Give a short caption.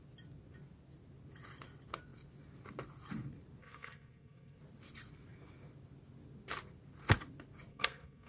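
QiYi stickerless 3x3 speed cube being turned by hand: the plastic layers click and scrape faintly as they turn.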